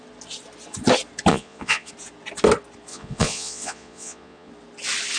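Bubble wrap being handled and pulled apart by hand, giving irregular sharp crackles and clicks, with a longer rustle near the end.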